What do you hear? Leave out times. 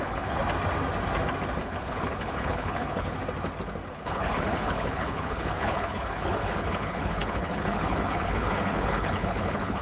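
Small milling machine running and its cutter milling a square drive into a chuck jaw screw: a steady motor hum under rough cutting noise.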